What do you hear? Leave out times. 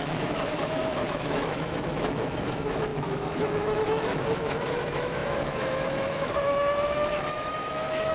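Subaru Impreza 555 rally car's turbocharged flat-four engine under hard acceleration, heard from inside the cabin.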